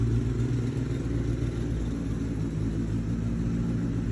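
Kawasaki Ninja ZX-10R inline-four engine running steadily at idle through a freshly installed Graves full titanium exhaust system.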